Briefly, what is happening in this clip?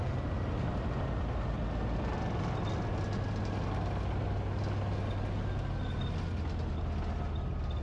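Leopard 1A5 main battle tank on the move, its V10 multi-fuel diesel engine running with a steady deep drone under load.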